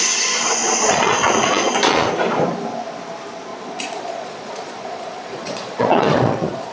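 Pneumatic sliding doors of a 205-series commuter train car: a loud hiss of air that fades over the first few seconds, with a door clunk about two seconds in and a heavier one about six seconds in.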